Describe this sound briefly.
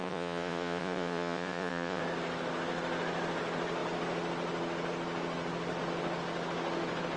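A large vehicle engine idling steadily: a constant low hum with several steady tones, some of which fade in and out.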